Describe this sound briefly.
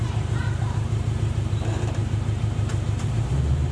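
Box Chevy Caprice's 312 small-block V8 revving hard in a burnout, the rear tires spinning on concrete.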